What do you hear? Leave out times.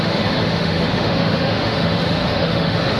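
Helicopter in flight heard from inside the cabin: a loud, steady drone of engine and rotor.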